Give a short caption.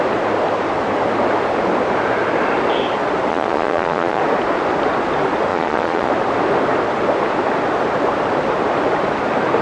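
River water rushing steadily past close by, an even wash of flowing current.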